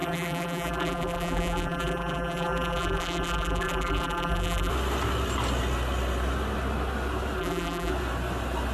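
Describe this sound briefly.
Heavy earthmoving machinery's diesel engine running steadily at a low pitch as an excavator loads a dump truck.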